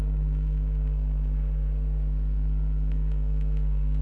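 Steady electrical mains hum: a low drone with a ladder of higher tones above it, unchanging throughout, with a few faint ticks a little after the middle.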